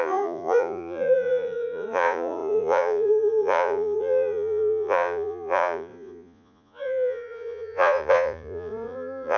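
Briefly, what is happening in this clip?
Siberian husky howling in three long, drawn-out notes that sag slowly in pitch.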